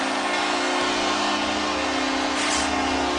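Arena horn sounding one long steady chord over arena crowd noise.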